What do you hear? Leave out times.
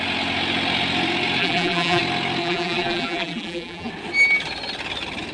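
Farm tractor's diesel engine running steadily, pulling a seed drill and growing louder as it comes closer.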